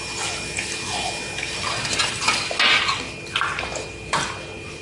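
Siberian husky eating juicy watermelon chunks: a run of wet smacks and slurps from chewing and licking, the loudest a little under three seconds in.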